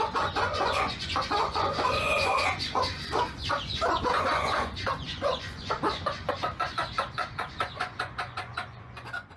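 Mother hen clucking while her young chicks cheep in quick, high calls around her; the sound cuts off suddenly near the end.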